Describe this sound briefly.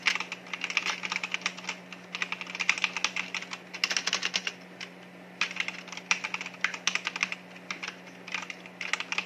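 Fast typing on a backlit mechanical keyboard.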